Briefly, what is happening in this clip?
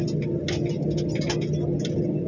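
Jet airliner cabin noise during the landing rollout on the runway: a steady engine hum with two held tones, and irregular light clicks and rattles over it.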